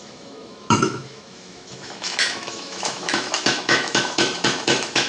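Ice rattling inside a sealed two-piece metal cocktail shaker (tin-on-tin) being shaken hard, about four or five hits a second, starting about two and a half seconds in. Before that, a single knock about a second in.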